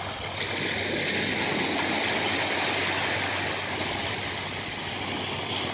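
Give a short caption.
Small, gentle waves washing onto the beach. The wash swells and fades in four slow surges.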